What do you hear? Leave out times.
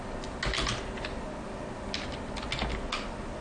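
Typing on a computer keyboard: faint keystrokes in short, irregular runs with pauses between them.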